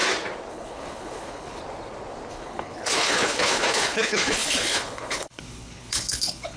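A paper grocery bag drops onto a tile floor with a crinkling slap. About three seconds later a cat dives into the bag, and it rustles and scrapes loudly as it skids across the tiles for a couple of seconds. Then the sound changes to a steady electrical hum with a few sharp clicks.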